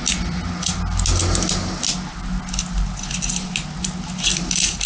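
Small metal parts of a Taz Lov2 lanyard's tension cleat being handled and worked into place by fingers: faint, irregular clicks and ticks over a low steady hum.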